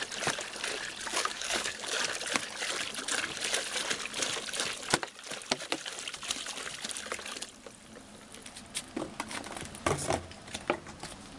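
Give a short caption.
Ice cubes and water splashing into a plastic basin.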